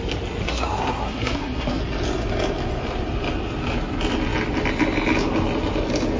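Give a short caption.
HOe narrow-gauge model train running on its layout: a faint, steady small-motor hum with light clicking and rattling of wheels on the track.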